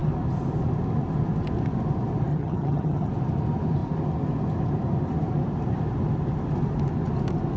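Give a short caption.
Steady cabin drone of a Boeing 787-9 airliner in flight: engine and airflow noise with a strong low hum, unchanging in level, with a few faint clicks.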